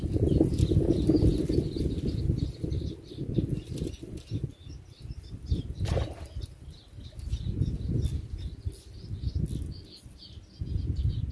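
Wind rumbling on the microphone in uneven gusts, with faint, high bird chirps scattered throughout.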